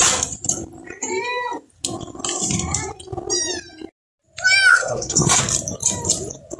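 Domestic cats meowing several times: short meows, some high-pitched and falling in pitch, separated by brief breaks, with a few sharp clicks among them.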